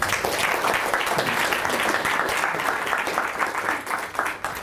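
Audience applauding, many hands clapping together at once, thinning out near the end.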